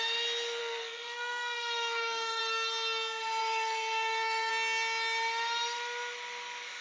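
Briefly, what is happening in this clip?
Milwaukee cordless compact router running at full speed with a bead-profile bit, cutting a bead molding along the bottom edge of a wooden apron: a steady high-pitched whine.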